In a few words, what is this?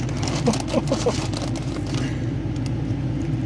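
candy wrapper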